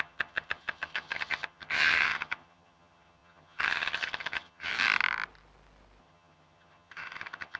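Old wooden door creaking on its hinges as it is slowly pushed open: a stuttering run of clicks that drags into longer creaks, in several separate pulls with short pauses between.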